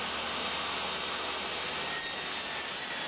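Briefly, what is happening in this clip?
Table saw motor spinning up with a rising whine.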